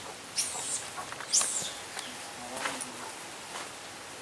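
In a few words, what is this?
animal calls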